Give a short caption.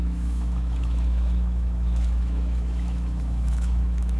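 A catamaran under way on its motor: a steady low motor hum, with water rushing along the hull.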